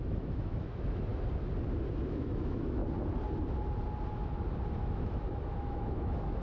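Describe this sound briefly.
Jeep Rubicon driving at road speed: steady road and wind noise over a low rumble.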